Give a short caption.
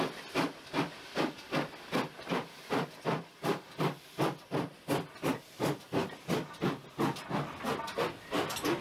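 Steam train passing close by: a rising hiss of steam.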